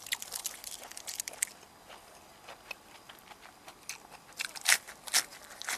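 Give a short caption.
Close-up eating sounds: biting and chewing on boiled pork uterus and fresh raw vegetable stalks.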